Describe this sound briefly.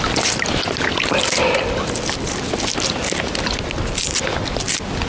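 Shallow seawater sloshing and dripping as a gill net is lifted and worked by hand while wading.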